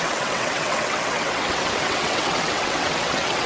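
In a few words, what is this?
waterfall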